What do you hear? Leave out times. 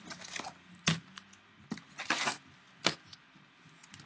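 Foil trading-card packs (2013 Topps Strata football) being handled and torn open by hand, with sharp crackles and tearing of the wrappers in irregular bursts.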